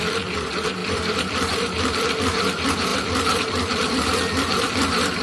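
Hand-cranked plastic egg-white whipper turned steadily by its crank: an even, fast gear rattle and whirr as the beaters whip egg whites into stiff peaks.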